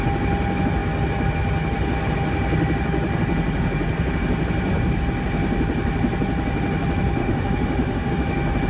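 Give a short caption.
Bell 230 helicopter's twin turbine engines and rotor running steadily on the helipad. A loud, even rumble with a steady whine, no change in pitch or loudness.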